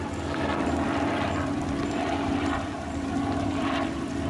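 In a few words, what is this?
engine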